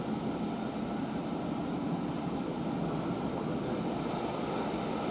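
Steady rumble and rush of a moving steam-hauled passenger coach, wheels running on the rails, heard from inside the carriage.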